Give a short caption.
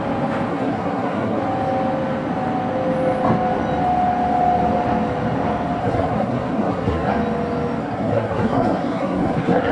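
Running noise heard inside a JR 285-series Sunrise Express sleeper train at speed: a steady rumble of wheels on rails.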